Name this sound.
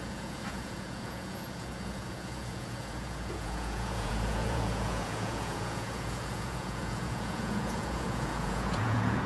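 traffic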